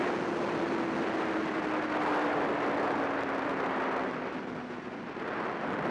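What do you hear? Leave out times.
Wind rushing over a motorcycle at high speed, with the engine's note sliding steadily lower as the bike slows down.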